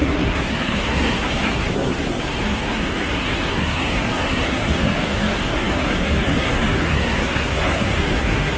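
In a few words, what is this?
waterfall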